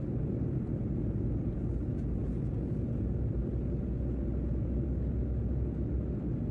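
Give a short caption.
A car driving along an open road.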